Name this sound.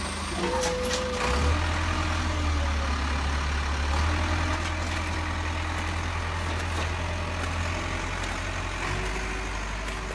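engine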